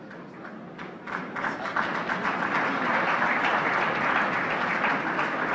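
A large audience applauding, starting about one and a half seconds in and quickly building to steady, dense clapping.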